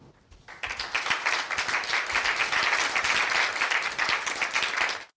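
Small audience applauding, a dense patter of clapping that starts about half a second in and is cut off abruptly near the end.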